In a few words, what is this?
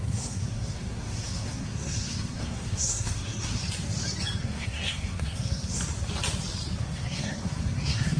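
birds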